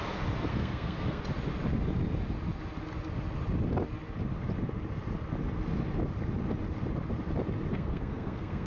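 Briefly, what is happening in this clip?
Wind buffeting the microphone of a camera on a moving bicycle, a steady rumble with road noise underneath.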